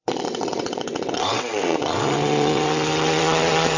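Two-stroke chainsaw engine starting up suddenly and running unevenly at low speed. About one and a half seconds in it is blipped, drops back, then revved up and held at a steady high pitch.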